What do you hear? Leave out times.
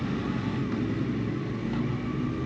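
Motorcycle engines running and revving, their pitch rising and falling again and again.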